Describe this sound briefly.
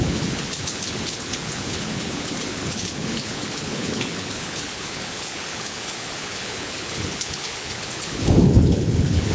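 Heavy rain pouring steadily, with thunder.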